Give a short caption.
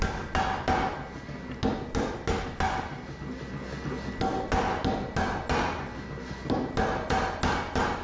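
Mechanical power hammer driven by a three-phase electric motor, drawing out a hot steel bar.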